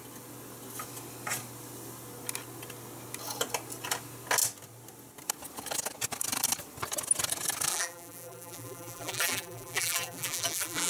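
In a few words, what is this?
hand tools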